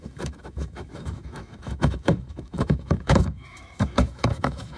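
Plastic interior trim cover being pried and pulled off: a series of irregular clicks and knocks, the loudest about two, three and four seconds in and just before the end.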